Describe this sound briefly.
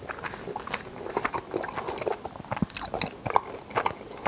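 Close-miked eating sounds of creamy carbonara spaghetti.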